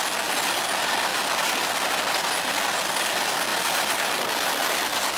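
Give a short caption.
A long freight train passes at speed close by, with a steady loud rush of wheels on rail.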